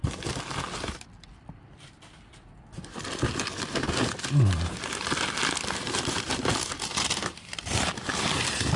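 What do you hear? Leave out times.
Crumpled packing paper rustling and crinkling as it is pulled out of a cardboard shipping box, in several spells of handling.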